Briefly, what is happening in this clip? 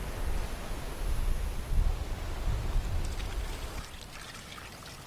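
Steady rush of running, splashing water.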